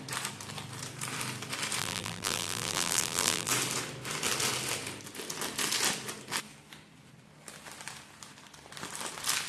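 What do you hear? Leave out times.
Small plastic bags of foam beads crinkling in the hand as the beads are shaken out onto slime.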